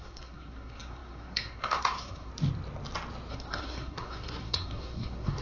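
Pull-apart cheese bread being torn and bitten, with a cluster of crisp crust crackles about one and a half seconds in, then chewing.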